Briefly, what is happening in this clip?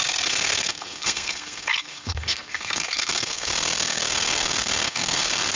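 240-grit sandpaper rubbed by hand over a metal spatula blade to clean it up: a steady scratchy rasp.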